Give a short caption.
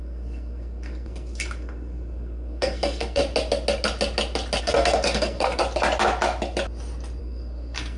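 Kitchen food-prep handling sounds: scattered knocks and taps of jars and plastic containers on the countertop.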